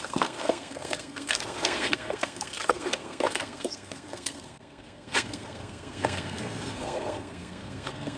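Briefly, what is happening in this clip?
Hands squeezing and swirling wet cement slurry in a bucket of water, a wet sloshing and squelching in irregular bursts.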